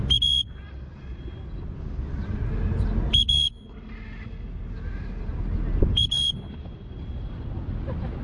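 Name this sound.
whistle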